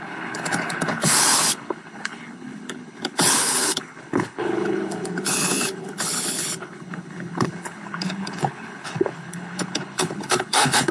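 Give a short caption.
Cordless electric screwdriver whirring in several short bursts as it backs screws out of a dashboard bracket.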